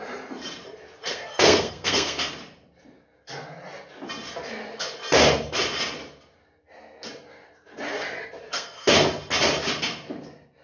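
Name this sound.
barbell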